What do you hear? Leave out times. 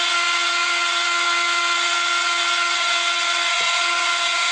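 Flex-shaft rotary carving tool spinning up to a steady high-pitched whine as its bit carves into a cedar figure, with its pitch sagging slightly under load.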